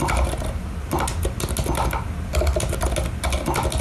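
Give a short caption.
Fast, continuous typing on a custom 60% mechanical keyboard with silent Zealio Zilent V1 67g switches, PBT keycaps, and a steel plate on rubber gasket strips in a maple case. The keyboard is propped up on a laptop, so the keystrokes resonate quite a bit.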